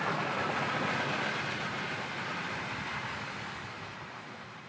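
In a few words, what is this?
train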